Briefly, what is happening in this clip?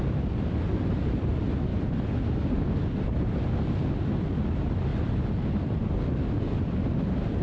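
Steady road and wind noise of a car driving along a highway: a continuous low rush that does not change.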